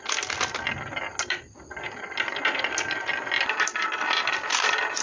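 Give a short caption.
Many marbles rolling down wavy grooves cut into wooden boards, clicking and clattering against the wood and each other.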